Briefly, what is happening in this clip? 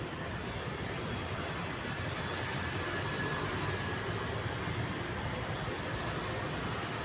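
Electric hair clippers buzzing steadily as they run through short hair, over a steady background hum.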